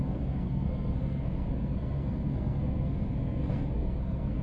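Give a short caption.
Scania P380 dump truck's diesel engine running steadily at an even pitch.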